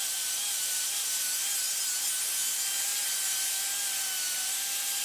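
Small power tool spinning a 60-grit flap disc against the rusty steel of a steering knuckle's wheel-bearing bore, grinding it clean. A steady high whine that wavers slightly in pitch as the disc is pressed in, over a harsh abrasive hiss.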